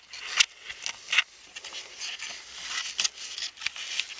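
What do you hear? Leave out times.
Handling noise from a fabric tool roll and a plastic bit case.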